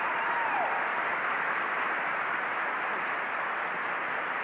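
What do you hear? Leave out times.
Large audience giving a standing ovation.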